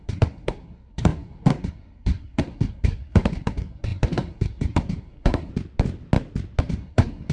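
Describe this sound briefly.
Firework battery (cake) firing from the ground.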